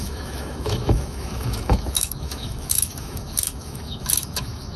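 Socket ratchet undoing a motorcycle's oil drain bolt by hand, its pawl clicking in a short burst on each back-swing: five bursts, about one every three quarters of a second, starting about two seconds in.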